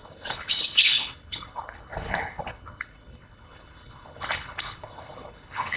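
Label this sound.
animal calls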